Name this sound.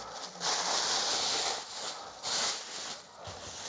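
plastic sheeting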